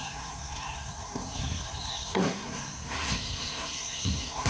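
Sharp metal clanks as the aluminium lid is put on a pressure cooker: one loud clank with a short ring a little over two seconds in, and a smaller double knock near the end, over low room hiss.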